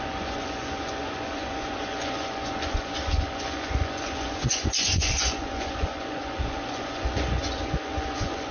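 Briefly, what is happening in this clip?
Paper towel wiped over a car's painted hood with rubbing alcohol: soft, irregular rubbing and handling noises.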